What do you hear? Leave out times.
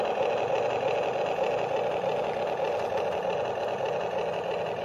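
Electric motors of a Huina 1593 RC toy excavator whirring as it works its arm and bucket in soil.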